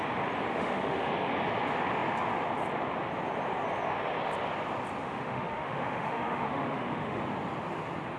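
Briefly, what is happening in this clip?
Distant roar of a British Airways Boeing 747-400's four Rolls-Royce RB211 engines at taxi power, a steady rushing noise without clear tones.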